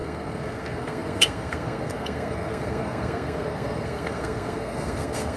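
American Standard Freedom 80 Comfort-R furnace blower fan running steadily, a steady whooshing hum, with a single light click about a second in. The blower runs nonstop whenever the furnace has power, which the owner puts down to a bad control board.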